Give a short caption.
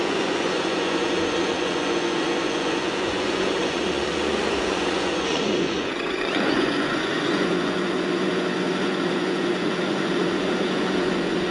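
Scale RC 8x8 military trucks running through gravel with a truck-engine-like drone that rises and falls in pitch as they pull.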